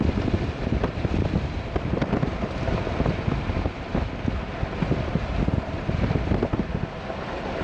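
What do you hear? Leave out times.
Wind buffeting the microphone at the open window of a moving vehicle, in irregular low gusts.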